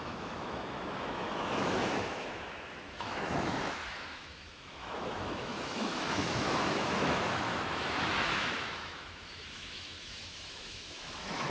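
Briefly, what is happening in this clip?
Sea waves washing onto the shore.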